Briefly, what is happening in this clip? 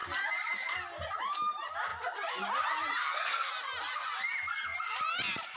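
A crowd of children and adults laughing, shrieking and shouting all at once, loud and without a break.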